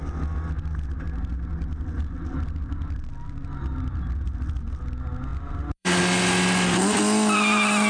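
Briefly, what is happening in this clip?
A rally car's engine heard from inside the cabin, revving up and down through repeated gear changes over a heavy low rumble.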